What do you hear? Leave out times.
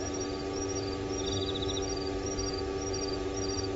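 Night insects calling.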